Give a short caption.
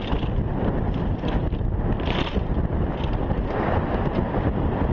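Wind buffeting a chest-mounted action camera's microphone at speed on a downhill mountain bike, over a steady roar of tyres on the riding surface, broken by frequent sharp knocks and rattles from the bike hitting bumps.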